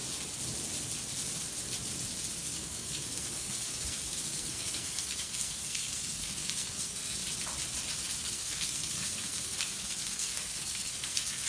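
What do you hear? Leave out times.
Rain falling steadily in a thunderstorm, with low rumbles of thunder swelling up a few times.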